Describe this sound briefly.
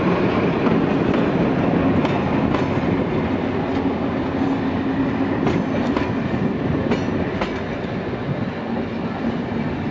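MÁV M41 diesel locomotive hauling passenger coaches past a level crossing.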